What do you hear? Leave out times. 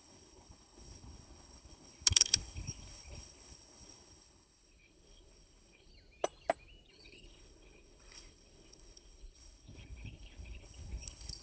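Hand handling of a .54 calibre Greene twist-barrel rifle: a few sharp metallic clicks as the barrel is turned and slid to open and close the breech, with low handling rumbles between them. Faint birdsong chirps repeat in the background.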